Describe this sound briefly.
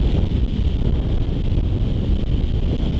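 Wind buffeting an outdoor nest-camera microphone: a loud, steady rumble without pause, with a faint steady high hiss above it.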